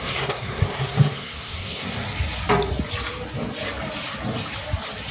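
Water running steadily into a small concrete fish pond.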